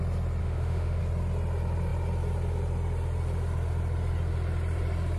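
Farm tractor's diesel engine running steadily with a low, even hum while the tractor is towed through deep mud.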